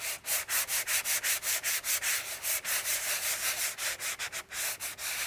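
A sanding block rubbed quickly back and forth over a chalk-painted tray, about four to five scratchy strokes a second, smoothing away the gritty roughness of the dried first coat of chalk paint.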